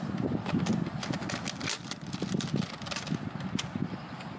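Sharp plastic clicks from a toy Nerf revolver being handled at its cylinder, about a dozen at uneven spacing, thinning out near the end, over a low steady rumble.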